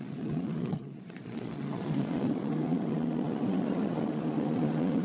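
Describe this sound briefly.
Cabin noise of a DHC-6 Twin Otter's twin turboprop engines and propellers during the landing roll on a grass runway.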